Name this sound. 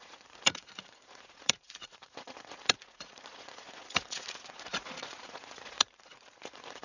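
pick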